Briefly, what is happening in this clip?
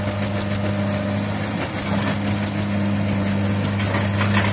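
Farm tractor's diesel engine running steadily with a low, even drone as it pulls a loaded trolley slowly through mud.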